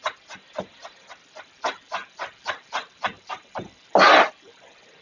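Chef's knife mincing onion on a plastic cutting board: a run of light, quick taps, about four a second. About four seconds in there is one brief, louder sound.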